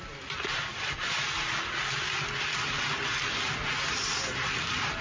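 Metal spoon scraping the inside of a steel pot of freezing sheer yakh set in crushed ice, in repeated rhythmic strokes, about two to three a second. The frozen mixture is being scraped off the chilled pot wall as it sets. A sharp knock about half a second in is the loudest sound.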